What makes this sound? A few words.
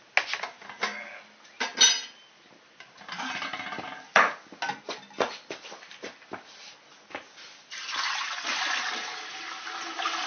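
samovar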